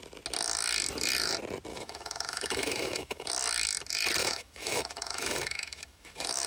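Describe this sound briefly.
Drawing on paper: a dark drawing stick scraping across the sheet in short, irregular strokes with brief pauses between them.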